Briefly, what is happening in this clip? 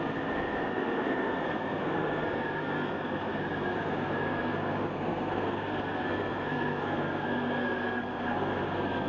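Bell 412 helicopter running on the ground with its rotors turning: steady rotor and turbine noise from its Pratt & Whitney PT6T twin turboshaft engines.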